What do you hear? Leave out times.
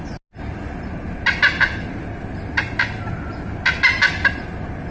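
Oriental pied hornbill calling.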